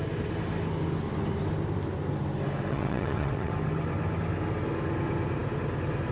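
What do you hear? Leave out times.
Mercedes-Benz Citaro bus heard from inside while under way.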